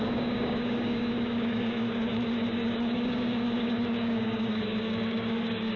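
FPV aircraft's motors and propellers buzzing loudly at a steady, slightly wavering pitch, picked up by its onboard camera microphone.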